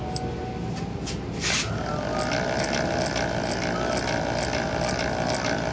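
Milling machine running as an end mill cuts a helical groove in a workpiece turned by a hand-cranked dividing head. From about two seconds in the cut gets louder, with a rapid, even ticking.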